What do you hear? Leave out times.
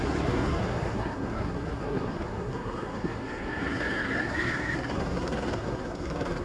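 Onboard sound of a SODI RT8 racing kart at speed: its engine running hard under the rushing noise of wind and the kart on the camera's microphone, loud and continuous.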